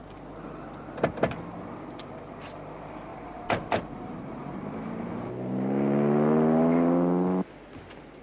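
Car doors on a BMW 525 saloon clunking shut, two knocks and then two more a little over two seconds later. Then the engine runs up, its pitch rising steadily, and cuts off suddenly near the end.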